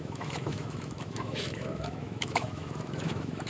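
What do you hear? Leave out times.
Sea water washing around a small outrigger boat while a fishing net is hauled in by hand over the side. A low, steady wash is dotted with faint scattered ticks and small splashes from the net and hull.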